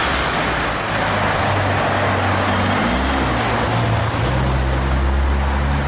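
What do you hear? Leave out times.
Busy city street traffic at low speed: several engines running together over a dense wash of road noise.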